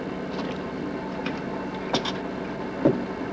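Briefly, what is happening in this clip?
A few light clicks and knocks of tweezers and fingers handling the paper holder as a newly hatched robin chick is fed on the incubator's wire rack.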